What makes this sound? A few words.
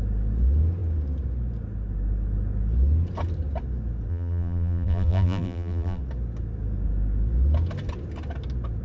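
car engine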